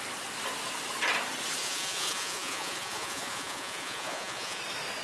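Meat skewers sizzling on a charcoal grill, a steady hiss, with a brief clack about a second in.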